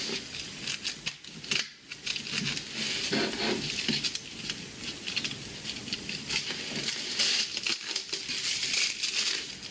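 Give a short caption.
Plastic wrapping crinkling and rustling as it is handled and pulled off sheets of laser-cut plywood model-kit parts.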